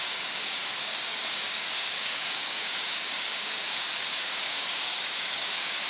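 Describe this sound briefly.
Heavy rain falling, a steady, dense hiss.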